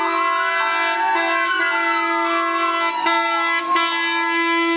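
Fire engines' horns held in a loud, steady chord while a siren wails, slowly rising and then falling in pitch.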